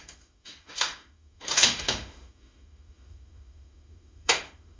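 A handful of short clicks and knocks. The loudest is a rattling clatter about two seconds in, and a single sharp click comes near the end.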